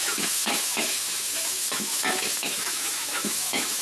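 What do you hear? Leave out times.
Greens and minced meat sizzling in a hot steel wok as they are stir-fried, the metal ladle and spatula scraping and clanking against the pan again and again over the steady frying hiss.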